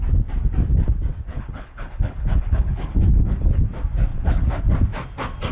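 Steam locomotive working along the line: a fast, even beat of exhaust chuffs, about six or seven a second, with heavier low thumps underneath.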